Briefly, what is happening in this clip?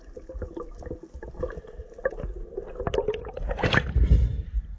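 Water gurgling and bubbling as heard by an underwater camera.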